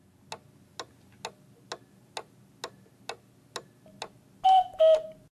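Clock ticking, a little over two ticks a second, followed near the end by two chime notes about half a second apart, the second one lower.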